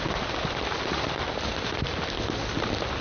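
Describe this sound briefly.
Light rain pattering, with many scattered drops ticking irregularly.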